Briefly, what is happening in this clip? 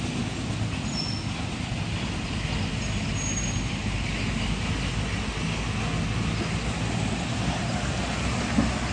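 A motor running steadily with a low hum throughout.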